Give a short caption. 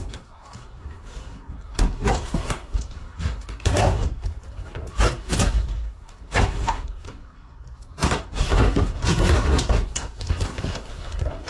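A blunt knife slitting packing tape and cardboard along a long box.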